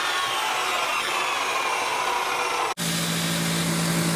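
A metal-cutting chop saw with a toothed steel-cutting blade cuts through quarter-inch round steel bar with a steady hiss and whine. About three seconds in, this cuts off abruptly to a belt grinder running with a steady low hum while the burr is ground off the cut end.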